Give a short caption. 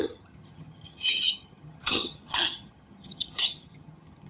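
Close-miked eating: a metal spoon and fork clink and scrape against a ceramic bowl again and again, with chewing of rice and kimchi stew between the clinks.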